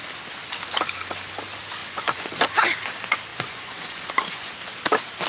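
Wooden poles knocking and clattering as they are laid side by side across a frame, with irregular light knocks and scrapes and a few louder knocks about two and a half seconds in.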